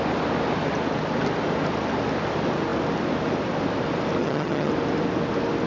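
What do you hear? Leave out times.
Steady rushing noise of fast river water and wind on the microphone, with a faint steady hum underneath.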